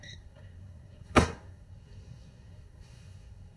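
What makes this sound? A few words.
knock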